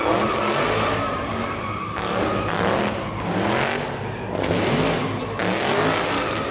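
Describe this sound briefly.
Drift car's engine revving up and down over and over, with repeated surges of tyre squeal as it slides.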